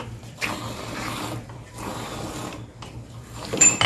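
Cow being milked by hand into a steel pot: streams of milk squirt into the milk already in the pot, a rhythmic swish at each squeeze. A few sharp, ringing metallic clinks come near the end.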